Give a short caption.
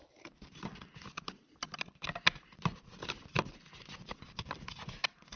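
Irregular clicks, knocks and scrapes of a screwdriver working the terminal screws of a metal-strapped 240 V receptacle and of the stiff wires being pulled free.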